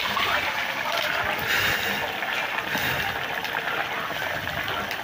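Tengra fish curry boiling in a large iron kadai: a faint, steady bubbling of the gravy with small scattered pops.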